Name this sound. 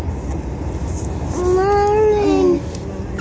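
pet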